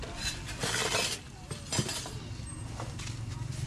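Metal kitchen utensils clinking and scraping against pans and containers as street food is prepared and served. A few sharp clinks come through, the loudest about two seconds in, over a steady low hum.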